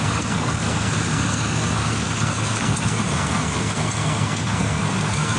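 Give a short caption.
Tracked combine harvester running steadily while cutting wheat: a steady low hum under a dense, even rushing noise that does not change.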